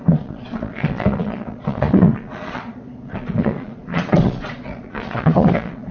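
An Italian greyhound and a cat play-wrestling on a rug over a wooden floor: irregular short bursts of scuffling and paw thumps with short noises from the dog, about one burst a second.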